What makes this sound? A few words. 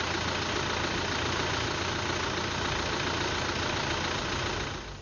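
motor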